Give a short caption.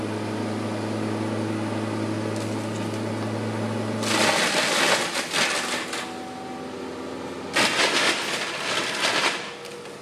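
A John Deere 200C excavator running a hydraulic grinding head with sharpened teeth, a steady machine hum, cuts into a 14-inch red oak.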